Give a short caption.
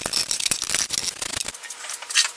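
Irregular sharp clicks, knocks and clinks of metal bar clamps and hand tools being handled against pine boards on a workbench, with some rubbing and scraping in between.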